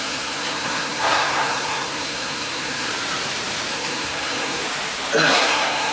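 Steady hiss of a home camcorder's built-in microphone in a small room, with a short breathy rustle about a second in. A voice starts near the end.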